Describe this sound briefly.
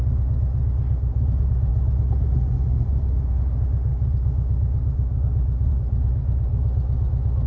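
Large touring motorcycle idling close by, its engine making a steady, low, rapidly pulsing sound.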